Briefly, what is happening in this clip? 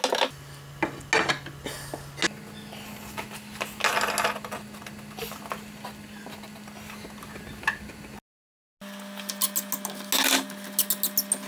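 Clicks, knocks and metallic clinks of a plywood glue-up.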